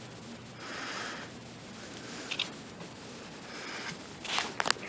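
Loose pipe tobacco being pinched and pressed into a wooden pipe bowl by hand: faint rustling and crackling, with a few sharp clicks around the middle and a couple of short breaths through the nose.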